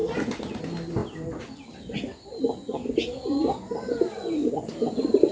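Domestic pigeons cooing, a low throbbing coo that grows fuller through the second half, with a few light clicks among it.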